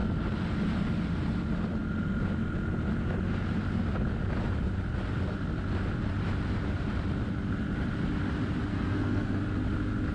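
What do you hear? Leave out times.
Dirt bike engine running steadily at cruising speed on the road, with wind rushing over the microphone.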